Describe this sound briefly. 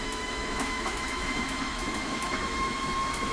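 Tama Monorail train running, its drive whining in several tones over a low rumble.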